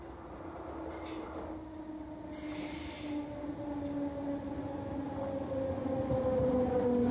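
ÖBB Class 4020 electric multiple unit running into the station and past close by, growing louder as it comes, with a whine that falls slowly in pitch as it slows. Two short hisses come about one and two and a half seconds in.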